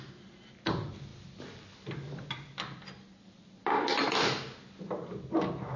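Metal clicks and clunks as the cam locks of a lathe's camlock spindle nose are turned loose with a chuck key, then a louder scraping clunk about four seconds in as the heavy three-jaw chuck is pulled off the spindle nose, with a few more knocks after.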